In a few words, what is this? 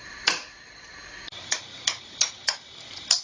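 jar lid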